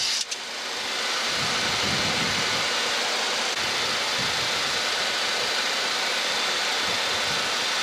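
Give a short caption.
Steady rushing noise inside an airliner's cockpit in flight on the approach, the hiss of airflow and engines.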